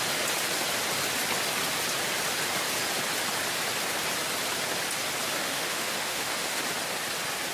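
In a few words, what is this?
rain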